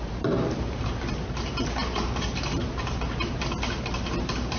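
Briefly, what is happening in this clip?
A straw stirring paint into soapy water in a cup.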